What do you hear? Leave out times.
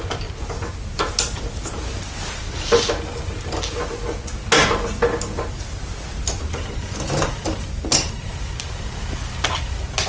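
Hands handling a homemade wooden spiral jig: wood rubbing and scraping.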